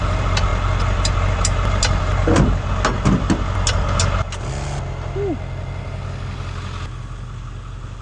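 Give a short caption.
An engine running steadily.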